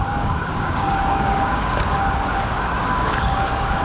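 Two-tone emergency-vehicle siren switching back and forth between a high and a low note, over steady street traffic noise.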